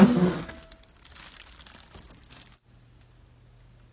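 Clear plastic packing wrap crinkling and rustling as a hand digs through it in a cardboard box, loudest in the first second and then quieter. It stops abruptly near the end, leaving a quiet low hum.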